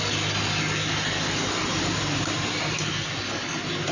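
Halogen convection oven with a glass bowl running: a steady low hum over a hiss, with two light clicks about half a second apart a couple of seconds in.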